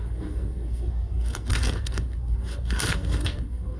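Plastic packaging being handled: a few clicks and rustles, one cluster about one and a half seconds in and another near three seconds, over a steady low store hum.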